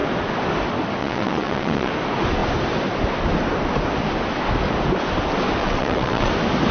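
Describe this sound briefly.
Whitewater river rapids rushing, a loud, steady wash of moving water with no let-up.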